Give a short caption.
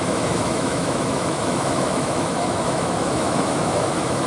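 Heavy surf: large waves breaking one after another in a steady, unbroken rushing noise of water.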